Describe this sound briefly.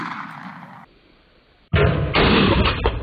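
Shotgun firing slugs.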